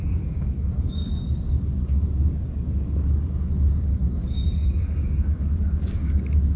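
A songbird sings the same short phrase twice, a few clear whistled notes stepping down in pitch, about three seconds apart. Under it runs a steady low rumble, and there is a brief rustle near the end.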